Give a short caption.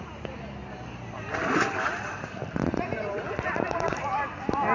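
Children's voices and shouts around a swimming pool.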